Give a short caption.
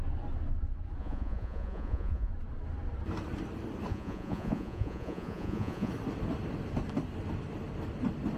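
Low engine and road rumble inside a moving minibus.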